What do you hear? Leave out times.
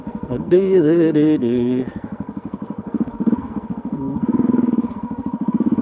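Motorcycle engine heard from the rider's seat while riding, its note rising and falling with the throttle.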